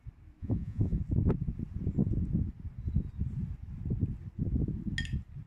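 Wind buffeting the microphone in irregular low gusts, with one short bright clink of a metal spoon on a bowl near the end.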